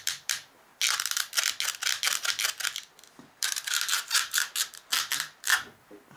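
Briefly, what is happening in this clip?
Quick runs of small sharp clicks and crackles in several spells as a glued joint between a 3D-printed resin dovetail and a timber block is bent apart by hand: the wood glue is letting go of the resin, while the resin itself does not crack.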